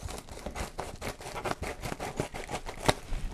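Scissors cutting open a plastic bubble mailer: a run of short snips and clicks with the plastic crinkling, and one sharper snap about two and a half seconds in.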